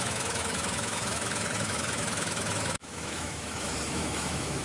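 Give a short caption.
Mitsubishi Canter truck's turbo diesel engine running steadily.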